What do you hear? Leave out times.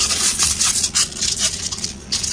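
Aluminium foil crackling and crinkling in a run of small irregular clicks as a glass lid is pressed down onto a foil-sealed pot, over a low steady hum.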